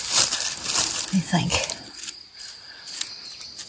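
Rustling of leaves and dry grass as cut branches of a small cork oak are handled during pruning, dying away about halfway through.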